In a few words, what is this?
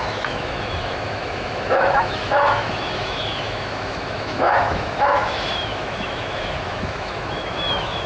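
dog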